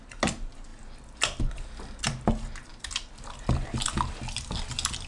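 Wooden ghotna (long saag masher) pounding and churning thick mustard-greens saag, thickened with cornmeal, in a steel pot: wet squelching with sharp knocks about once a second.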